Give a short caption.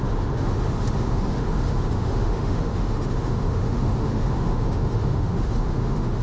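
Steady low rumble of a car being driven: engine and tyre noise.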